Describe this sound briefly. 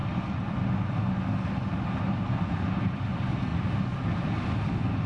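John Deere 9560STS combine harvesting corn with a tractor and grain cart running alongside: a steady, even machinery drone with a constant engine hum.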